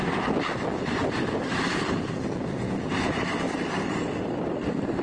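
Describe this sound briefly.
Ford F-350 dually pickup running hard and steadily as it spins donuts in the snow.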